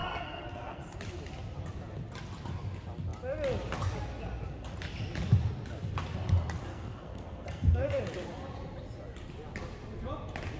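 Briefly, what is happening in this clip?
Badminton hall ambience: frequent sharp cracks of rackets striking shuttlecocks on the surrounding courts.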